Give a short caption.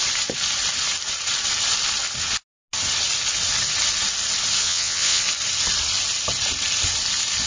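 Oil in a pan sizzling steadily as boiled broad beans are stirred into a spiced onion-tomato masala with a wooden spatula.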